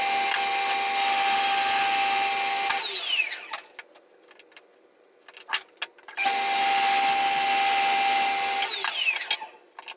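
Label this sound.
radial arm saw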